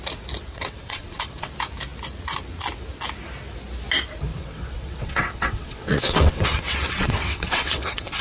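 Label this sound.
spatula on ceramic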